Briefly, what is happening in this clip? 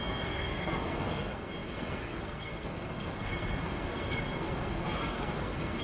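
Running noise inside a moving train carriage.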